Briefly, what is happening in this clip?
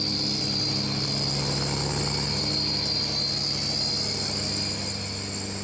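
A truck engine running under load, heard from inside the cab.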